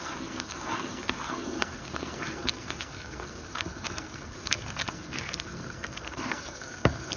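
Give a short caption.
Thick fruit jam purée simmering in a pan, bubbling with a steady hiss and frequent small pops as it cooks down to jam consistency.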